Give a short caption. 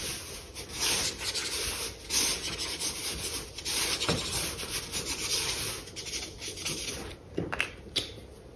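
Felt-tip marker scratching across sketchbook paper in quick, repeated strokes.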